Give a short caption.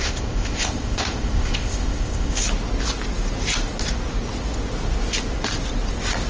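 A tarot deck being shuffled by hand.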